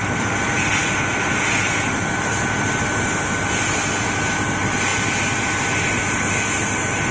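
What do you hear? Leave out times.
Steady machinery drone from a power house, running without change, with a high, steady whine over it.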